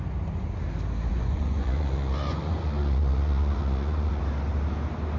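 Low engine rumble of a city bus passing close by, swelling through the middle, with a crow cawing about two and a half seconds in.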